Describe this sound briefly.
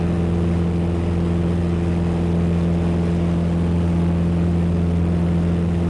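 Cessna 152's four-cylinder Lycoming engine and propeller running steadily at full takeoff power, heard from inside the cabin through the takeoff roll and climb-out.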